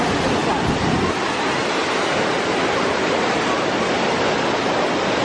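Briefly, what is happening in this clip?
Waterfall and whitewater rushing over rocks: a loud, steady wash of falling water.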